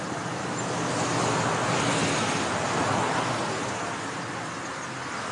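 A road vehicle passing by: engine and tyre noise swells to a peak about one and a half to two and a half seconds in, then fades.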